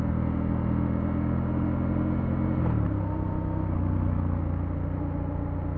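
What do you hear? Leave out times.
Triumph Scrambler 1200 X's 1200 cc parallel-twin engine heard from on the bike while riding. Its pitch climbs and sags as the bike accelerates and slows, and drops suddenly a few times at gear changes.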